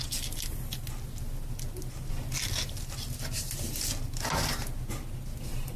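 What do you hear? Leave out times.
Metal tongs moving chicken breasts in a nonstick frying pan.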